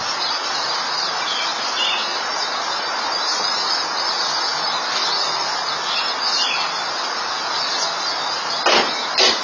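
Outdoor background through a security camera's microphone: a steady faint hiss with faint high chirps, then two sharp clicks about half a second apart near the end.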